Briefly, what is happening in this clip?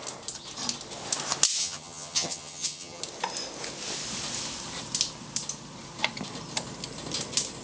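Irregular sharp clicks and light metallic taps over a steady low hum, from a steel locking-pliers-clamped aluminium grip-weight mould being worked under a bottom-pour lead melting pot while molten lead is poured.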